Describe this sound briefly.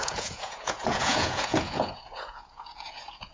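Plastic headlight parts being worked by hand: the projector mounts being pried and popped off their plastic mounting tabs in the housing, with irregular scraping and crunching and several sharp clicks.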